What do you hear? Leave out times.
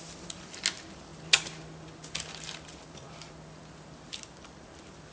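Dry wood and pine-needle litter cracking, snapping and crunching as a long dead branch is lifted and dragged over the forest floor.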